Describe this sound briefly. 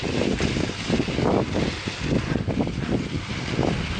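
Wind buffeting the microphone of a handheld camera carried on a moving mountain bike: an uneven, gusty rumble.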